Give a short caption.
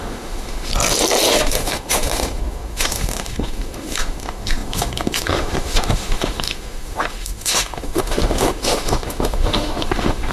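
Close-miked eating of raw marinated shrimp: biting, sucking and chewing, a dense run of small wet clicks and soft shell crunches.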